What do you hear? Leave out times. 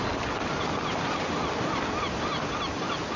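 Sea surf washing onto a beach, with wind, and short runs of faint high chirps now and then.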